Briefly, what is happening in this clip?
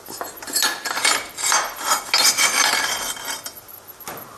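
Scrap steel tube offcuts clinking and clattering against each other as a piece is pulled out of a storage rack.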